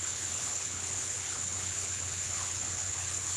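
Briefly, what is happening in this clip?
Underwater treadmill running: a steady machine hum with a constant high-pitched whine over it.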